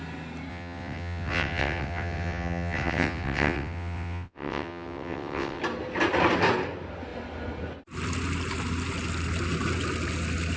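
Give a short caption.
Hydraulic excavators' diesel engines running with a steady low hum, with short scraping and knocking strikes as the bucket digs into soil. Across a long middle stretch, water pours over rocks into a muddy pit with a dense, even splashing hiss, over the engine hum.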